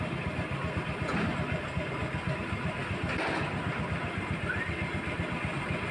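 A small engine idling steadily with a rapid low pulsing, and a single sharp click a little past halfway.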